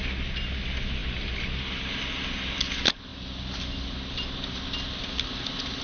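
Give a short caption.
Inside the cab of a 4WD driving a rough dirt trail: the engine runs steadily while loose gear rattles and clinks with the bumps.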